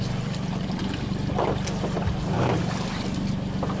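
Boat's outboard motor idling steadily while a wet pot rope is hauled in over the side by hand, with a few brief knocks and splashes from the rope work about one and a half seconds in, near the middle and at the end.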